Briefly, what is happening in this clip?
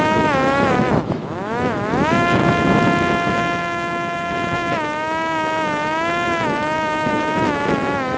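Electric motor and propeller of a Parrot Disco fixed-wing drone whining.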